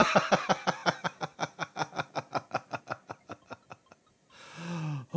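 A man laughing hard in a long run of quick, even 'ha' pulses, about six a second, that gradually fade out over about four seconds.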